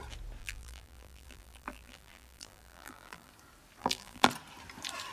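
Chopsticks and spoons clicking against stainless-steel rice bowls and side-dish plates during a meal: scattered light clinks, several close together in the second half, the loudest about four seconds in.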